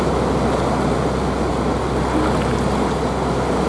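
Steady seaside ambience: an even rush of wind and lapping water with a low, steady hum underneath.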